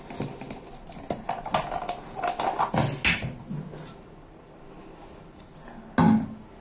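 Small clicks and taps of a plastic bottle of rose water being handled and tipped into a palm, with a sharp click about three seconds in and a heavier knock about six seconds in.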